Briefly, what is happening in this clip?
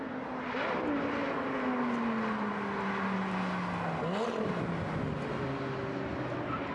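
High-performance sports car engines on a race circuit.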